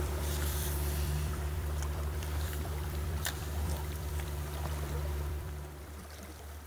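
A small fishing boat's engine drones steadily across the water, dropping away about five and a half seconds in as the boat moves off. A single sharp click comes partway through.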